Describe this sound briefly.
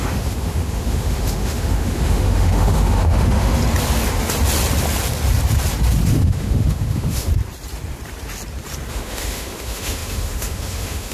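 Wind blowing on the microphone: a low rumbling hiss that swells and eases, with a few brief rustles.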